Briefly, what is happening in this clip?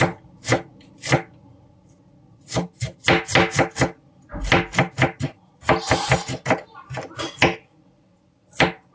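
Chef's knife chopping an onion on an end-grain wooden cutting board.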